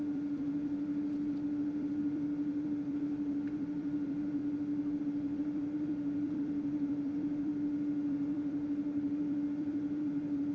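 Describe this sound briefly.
Steady drone inside a Boeing 777-200 airliner's cabin while it is on the ground before takeoff, with one strong low hum held at a constant pitch over an even rushing noise.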